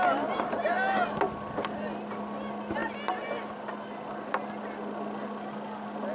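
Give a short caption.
Soccer game sounds.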